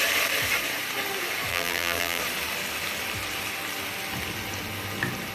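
Ginger-garlic paste sizzling in hot cooking oil with browned onions in an aluminium pot. It is loudest at first and slowly dies down.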